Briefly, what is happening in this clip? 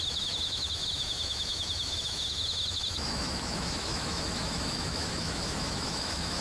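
A chorus of crickets and other insects trilling steadily in overlapping high-pitched, pulsing songs.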